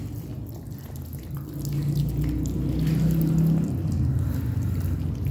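Puppies eating boiled rice from a plastic plate: wet lapping and chewing with many small clicks, over a low steady hum that grows louder about two seconds in.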